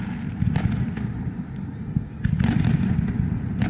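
Aerial fireworks shells bursting: sharp bangs in small clusters, a pair under a second in, a quick run of several around two and a half seconds, and one more near the end.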